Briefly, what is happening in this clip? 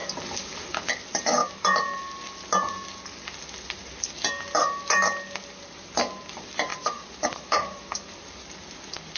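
A spoon stirring diced onions, dal and green chillies frying in oil in a metal kadai: repeated sharp clinks and scrapes against the pan, some ringing briefly, over a light sizzle.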